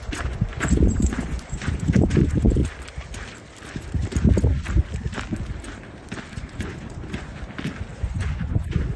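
Footsteps of a person walking on a dirt trail, an uneven series of low thuds and small crunches, heaviest in the first half.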